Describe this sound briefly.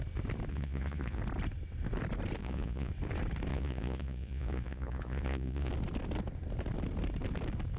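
Loud, steady wind buffeting the microphone of a moving motorcycle, a dense rumbling rush that fluctuates constantly.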